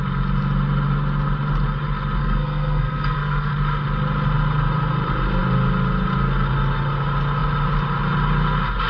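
Off-road vehicle's engine running steadily under way on a dirt trail, heard from inside the open cab, with constant road and wind noise. The engine note shifts a little near the end.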